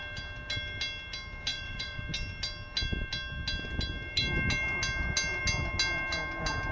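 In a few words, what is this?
crossing bell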